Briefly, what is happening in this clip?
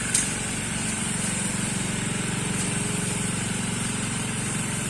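Truck engine running steadily with a low hum.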